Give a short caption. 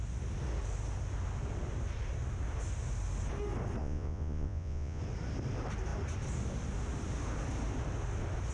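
Loud, steady wind rushing over a body-mounted camera's microphone in skydiving freefall.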